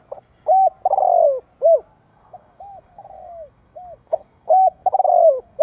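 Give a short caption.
Spotted dove cooing, a decoy bird's call to lure and provoke wild doves.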